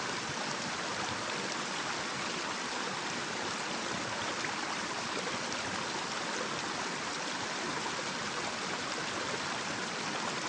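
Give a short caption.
Small, shallow natural stream flowing over a little cascade: a steady, even rush of running water.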